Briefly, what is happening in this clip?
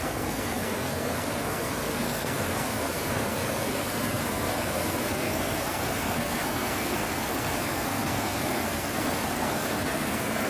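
Shallow rocky river rushing over and around boulders in small white-water rapids: a steady, unbroken rushing of water.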